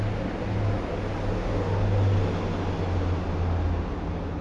Soundscapes > Urban
20250513 0928 viaduct phone microphone
atmophere, field, recording